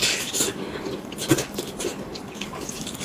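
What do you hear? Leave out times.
Close-miked eating of a braised chicken drumstick: chewing and lip-smacking, with irregular wet clicks and smacks as the meat is bitten and pulled off the bone.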